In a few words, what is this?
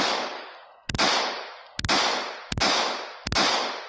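pistol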